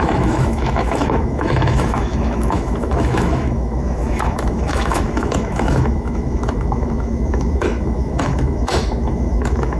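Irregular small clicks and taps of plastic visor clips and a screw being handled and fitted onto a football helmet's facemask, with a few sharper clicks near the end.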